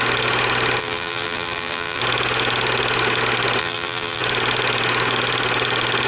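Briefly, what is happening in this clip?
8mm film projector running steadily: a constant mechanical hum with a strong low drone.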